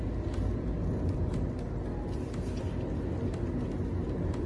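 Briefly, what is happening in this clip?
Steady low road and engine rumble of a car driving, heard from inside the cabin, with a few faint scattered clicks.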